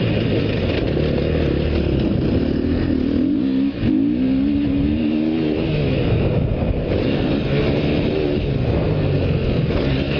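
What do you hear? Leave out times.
Dirt bike engine under hard riding, its pitch rising again and again as the throttle is opened, and dropping off between, over a constant rush of engine and wind noise.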